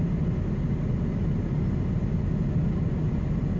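Heavy diesel truck engine running steadily at low speed in slow traffic, a constant low rumble.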